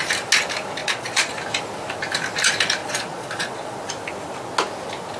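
Several faint, sharp clicks and taps at irregular intervals, the sound of a small plastic toy figure being handled and set about.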